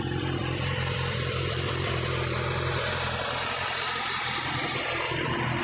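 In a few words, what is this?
motorcycle engine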